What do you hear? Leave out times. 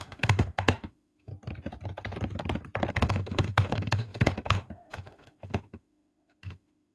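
Typing on a computer keyboard.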